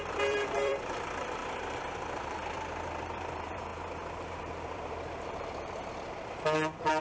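A Zetor farm tractor's diesel engine running steadily as it pulls a loaded passenger wagon past. A few short horn toots sound in the first second, and two louder, lower-pitched horn blasts near the end.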